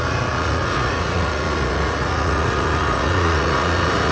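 Supermarket refrigeration compressor rack running: the semi-hermetic compressors still on line give a steady, even machine hum.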